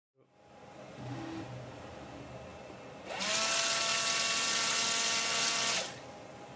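Car windscreen washer nozzle spraying, driven by a small electric pump. About three seconds in, the pump's motor whines up to a steady pitch with a loud hiss of spray, then cuts off about two and a half seconds later. A quieter steady mechanical hum runs before and after.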